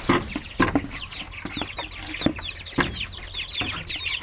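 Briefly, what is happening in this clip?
A brood of ducklings and chicks peeping nonstop, a dense chorus of quick, high, falling cheeps.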